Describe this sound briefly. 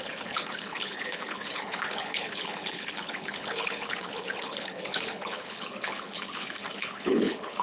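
Water from a small aquarium-pump cement tabletop fountain trickling and splashing steadily down its cement steps into a pebble-filled basin, with fine dripping.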